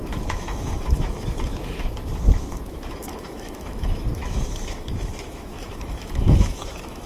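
Spinning reel being cranked in against a hooked mullet, its gears and clicking mechanism rattling steadily. Low thumps of wind buffeting the microphone come a couple of times.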